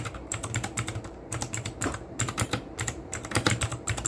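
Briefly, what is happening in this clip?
Typing on a compact backlit mechanical keyboard: quick, irregular runs of key clicks.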